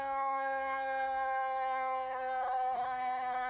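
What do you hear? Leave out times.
Fire engine's mechanical siren, the Federal Q type used on FDNY apparatus, slowly winding down in one long falling tone.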